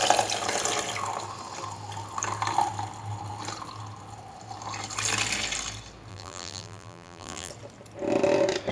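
Blended kiwi juice pouring in a thin stream from a blender jar through a plastic mesh sieve into a glass jug, trickling and dripping, and fading as the pour thins out.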